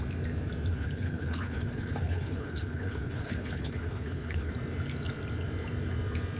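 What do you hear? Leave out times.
Small scattered clicks and scrapes of a stainless-steel cuticle pusher working under and around toenails, over a steady low hum.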